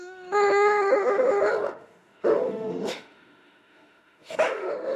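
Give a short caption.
A Staffordshire bull terrier howling.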